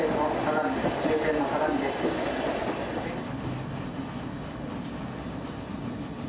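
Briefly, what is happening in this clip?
A diesel railcar running along the line.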